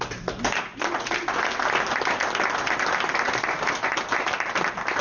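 A small audience applauding by hand: a few scattered claps, then a dense, sustained round of clapping from about a second in.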